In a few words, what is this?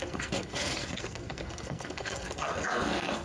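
dog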